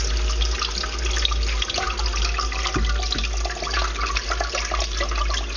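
Running water rinsing soaked, hulled mung beans in a metal colander, with hands rubbing the beans. The water pours steadily through the colander's holes into a bowl below.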